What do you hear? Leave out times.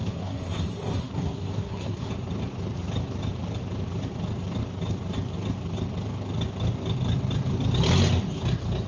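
Case 580C backhoe engine running steadily and growing louder as the machine approaches.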